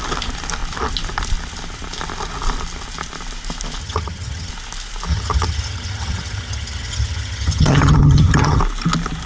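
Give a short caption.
Underwater ambience picked up by a speargun-mounted camera: a faint, fine, steady crackle.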